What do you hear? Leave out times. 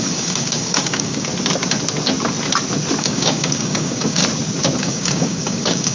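Pea- to quarter-sized hail pelting a hot tub cover and wooden deck. It makes a dense, irregular clatter of sharp ticks over a steady hiss, with a few harder strikes standing out.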